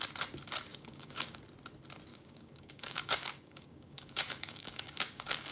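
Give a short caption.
A plastic GAN 3x3 speedcube being turned fast during a timed solve: bursts of rapid clicking layer turns separated by short pauses.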